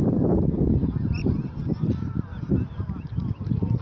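Wind buffeting the microphone in an irregular low rumble, with faint distant shouts and a short honking call.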